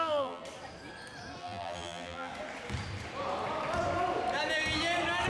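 A basketball being dribbled on a hardwood gym floor, with a few low thuds of the ball. Players' voices shout and call out at the start and again over the last second and a half.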